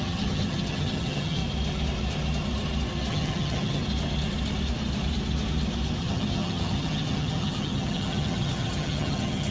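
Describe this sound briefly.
1931 Ford Roadster hot rod's engine idling steadily, with no revving.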